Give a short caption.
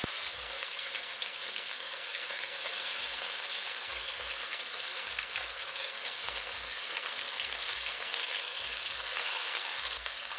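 Turmeric-coated fish frying in hot oil in an aluminium kadai: a steady sizzle, with the knocks and scrapes of a metal spatula turning the fish now and then.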